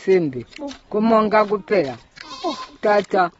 Sikalenge, Binga, Zimbabwe - Our life as women of the Great River...
Lucia Munenge visits and interviews three old ladies who live together as they were married to the same husband. Ester Muleya describes the lives of women and girls, when the BaTonga were still living at the Zambezi river. She was a girl at the time of their forceful removal from the river by the colonial government in 1957. She describes the two farming season, the Batonga used to follow at the river and the staple crops they used to plant: Maize, pumpkin and Tonga beans near the river; Millet, Maize and Sorghum far away from the river when it was flooding during the rainy season. Ester mentions and recounts the process of purifying cooking oil from roasted and pounded pumpkin seeds; using either the powder directly in cooking or, boiling the powder in water to extract the oil. Ester describes the bead ornaments which the BaTonga women and girls used to be wearing - necklaces, bungles and earrings – especially when dancing and singing.